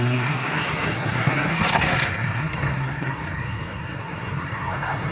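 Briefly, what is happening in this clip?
Street traffic noise: motor vehicle engines running and passing in a steady low rumble.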